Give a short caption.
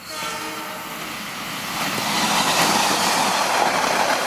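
Diesel-electric locomotive and its passenger coaches passing through at speed: engine noise and the clatter of wheels over the rail joints.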